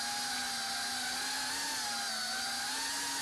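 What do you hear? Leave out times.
FPV racing quadcopter's brushless motors and propellers whining loudly, heard through the craft's own onboard camera, with the pitch wavering as the throttle changes.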